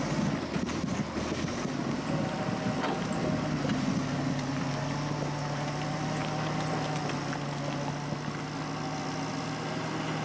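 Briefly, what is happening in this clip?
A heavy vehicle's engine running steadily at low revs, its pitch shifting slightly now and then.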